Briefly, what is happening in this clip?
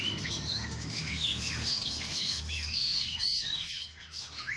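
Captive black-collared starlings calling over and over in a near-continuous stream.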